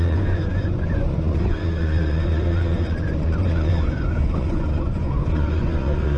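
Simson moped's single-cylinder two-stroke engine running steadily at high revs while riding, heard from a camera mounted on the bike.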